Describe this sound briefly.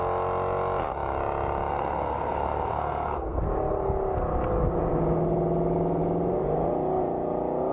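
Exhaust of a 2013 Dodge Charger R/T's Hemi V8 running through a Corsa Xtreme exhaust, heard close to the tailpipes while driving. The engine note climbs in pitch under acceleration and drops sharply, over and over, as at gear changes.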